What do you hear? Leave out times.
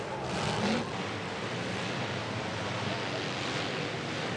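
Demolition derby cars' engines revving hard, rising and falling over and over as the cars ram each other, with several sharp metal impacts from collisions along the way.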